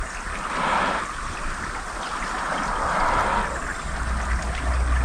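Small stream trickling faintly, a soft, steady wash of water that swells gently twice.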